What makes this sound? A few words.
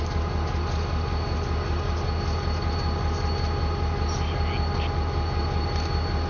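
diesel locomotive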